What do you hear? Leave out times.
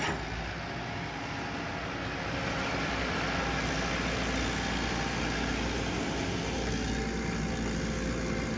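Caterpillar tracked excavator's diesel engine running steadily under hydraulic load as it digs dry soil and dumps it into a dump truck's steel bed, with a few sharp knocks from the bucket and falling earth.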